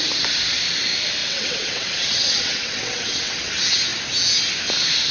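Insect chorus in summer woodland: a high, shrill hiss that swells and fades in pulses of under a second.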